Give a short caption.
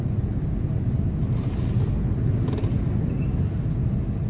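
Idling engines of motorcycles and other traffic waiting at a red light: a steady low rumble.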